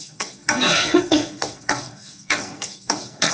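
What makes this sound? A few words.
spoon on pan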